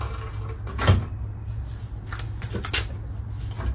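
A few knocks and clunks, the loudest about half a second in, as the rear bumper assembly of a Toyota Tacoma is worked loose on a floor jack, over a steady low hum.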